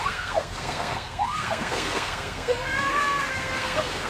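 Wind buffeting the microphone over small waves lapping at a rocky shore. Over it come two short pitched calls that rise and fall in the first two seconds, and one longer held call about three seconds in.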